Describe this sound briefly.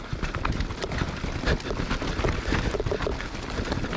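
Mountain bike ridden fast over a rough dirt trail: tyres rolling over leaves, roots and stones with a constant irregular clatter and rattle from the bike over bumps, and a low rumble of wind on the camera's microphone.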